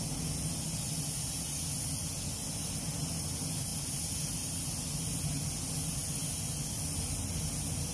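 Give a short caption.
Compressed-air paint spray gun hissing steadily as clear coat is sprayed onto a car body, over a steady low drone.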